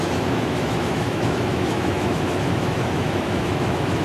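Steady room tone: an even hiss with a faint low hum, and a few light rustles and ticks.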